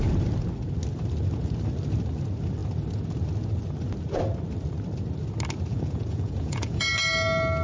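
A steady low rumble with a few faint clicks. About seven seconds in, a piece of metal is struck once and rings like a small bell, several clear tones fading over a second and a half.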